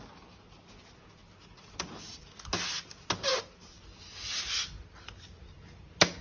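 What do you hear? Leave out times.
Handling noises from slime-making with plastic piping bags and containers.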